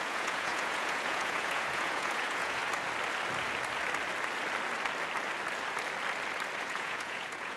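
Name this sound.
applause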